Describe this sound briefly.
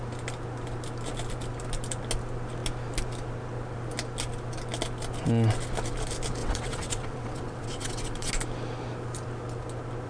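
Steel wave rake pick being raked in and out of a laminated steel padlock's pin-tumbler keyway against tension from a tension wrench: a long run of quick irregular metal clicks and scrapes as the pins are struck.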